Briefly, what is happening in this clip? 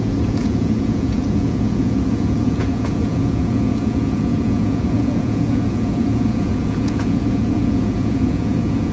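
Jet airliner's engines heard from inside the cabin while taxiing: a steady rumble with a steady whine over it.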